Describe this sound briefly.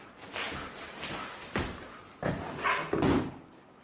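Irregular thumps, knocks and scrapes on a wooden stage floor as a performer kicks a padded cylindrical bag and tips a wooden box about.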